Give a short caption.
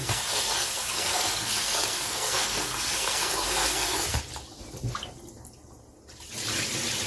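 Kitchen tap running into a stainless steel bowl of freshly blanched pepper leaves in a steel sink, with hands swishing the leaves and a few sharp metal clinks, as the leaves are rinsed quickly after blanching.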